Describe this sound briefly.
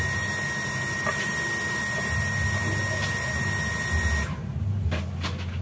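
A small electric motor running with a steady high whine and hiss.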